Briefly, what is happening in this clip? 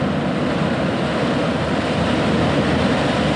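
Claas Lexion 7500 Terra-Trac combine harvesting corn with a 12-row chopping corn head, its engine and machinery running steadily as the stalks are cut and chopped.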